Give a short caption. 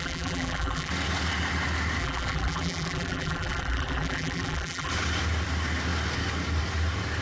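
Freight train rolling past close by, a continuous deep rumble of rail cars and diesel power that holds steady.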